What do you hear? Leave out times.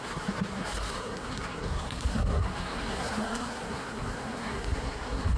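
Honeybees buzzing steadily around an opened hive as a frame thick with bees is lifted out, with a few light knocks and a low rumble later on.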